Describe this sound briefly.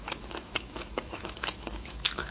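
Close-up mouth sounds of chewing soft food with the lips closed: a steady run of small wet clicks and smacks.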